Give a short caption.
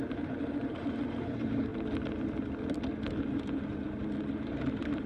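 Ride-on miniature train running along its track.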